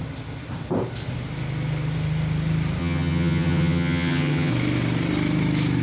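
A motor vehicle's engine passing, a low steady sound that swells and then eases off near the end, with a sharp click about half a second in.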